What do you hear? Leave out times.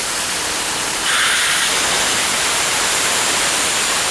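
Diesel engine of a 2005 Atlas Copco XAS97 portable air compressor running steadily.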